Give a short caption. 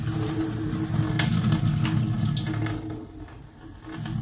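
Kitchen tap running water through quinoa in a small mesh strainer and splashing into a stainless steel sink, to rinse the grain.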